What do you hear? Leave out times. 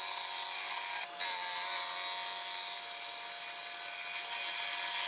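A gouge cutting a spinning striped walnut plate on a wood lathe: loud rasping passes of the tool against the wood, broken by short pauses. A quieter low steady hum comes before the first cut.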